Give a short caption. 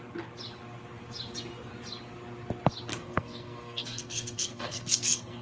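Caged budgerigars chirping and chattering in quick, scattered high chirps over a steady low hum, with a few sharp clicks.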